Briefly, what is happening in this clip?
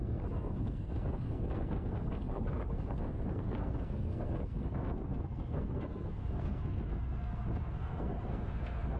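Wind rushing over the microphone of a racing cyclist's camera while riding at speed: a loud, steady, rumbling rush of air.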